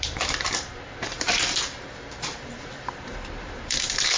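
Foil trading-card pack being handled and opened. There are a few light crinkles and clicks over the first two seconds, then a near-quiet pause, then steady crinkling of the foil wrapper from about four seconds in.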